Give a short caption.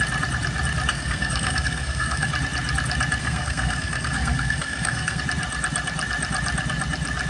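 Two small Wiggers-type flame-eater (vacuum) engines, Bengs Modellbau Laura models with glass pistons in glass cylinders, running together. They make a faint, fast, even ticking with a light mechanical hum.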